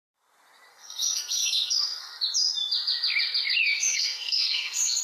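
A chorus of songbirds chirping and trilling over one another, with a faint steady hiss beneath, starting after about a second of silence.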